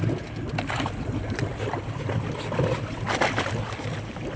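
A hooked halibut splashing at the water's surface beside the boat as it is gaffed, with several short sharp splashes and knocks, the loudest about three seconds in. Under it runs a steady low hum of the boat's motor, with wind on the microphone.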